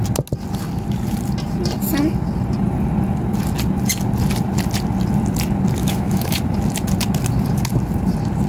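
Hands kneading and squeezing sticky slime packed with foam beads: a steady stream of small wet clicks and crackles over a low, even hum.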